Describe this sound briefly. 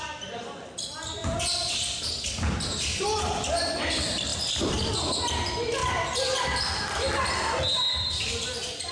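Basketball game in a gym: a ball bouncing and thudding on the court, with players and spectators talking and calling out throughout, all echoing in the large hall.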